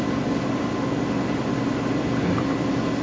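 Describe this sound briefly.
Steady low mechanical hum of a running fan, unchanging throughout.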